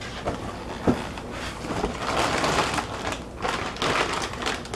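Plastic packing bag crinkling and rustling as it is handled and pulled out of a cardboard box, with a few small clicks earlier on.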